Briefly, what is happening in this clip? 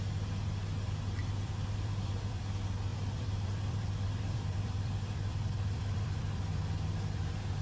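A steady low hum with a faint even hiss, unchanging throughout.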